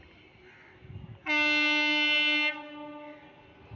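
Locomotive air horn sounding one loud, steady blast about a second long, starting about one and a half seconds in.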